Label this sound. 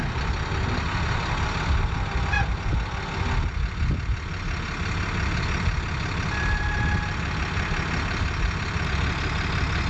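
truck engine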